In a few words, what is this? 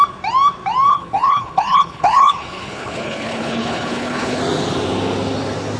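siren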